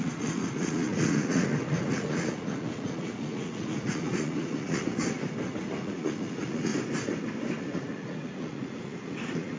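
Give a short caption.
Container flatcars of a freight train rolling past at speed, with a steady rumble.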